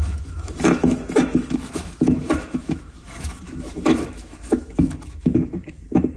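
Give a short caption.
Irregular knocks, taps and rubbing from handling a foam tool tray in a car's boot floor and the fixing and tools in it.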